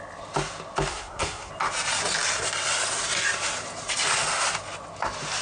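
Hands pressing and rubbing breadcrumbs onto a pork schnitzel in a dish: a rustling, rubbing noise broken by a few sharp taps.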